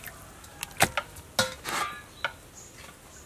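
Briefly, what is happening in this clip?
Water splashing in a metal basin as raw beef is rinsed.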